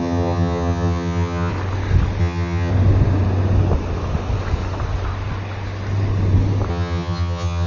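Wind rumbling on the microphone, swelling and easing, over the wash of surf on the beach, with a few light clicks.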